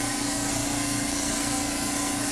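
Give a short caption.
Small-cup, gravity-fed PointZero airbrush spraying watered-down acrylic paint: a steady hiss of air with a steady hum underneath.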